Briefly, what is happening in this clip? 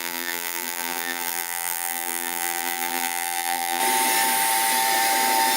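CNC router spindle running steadily with a constant whine as its bit carves a relief pattern into a wooden panel.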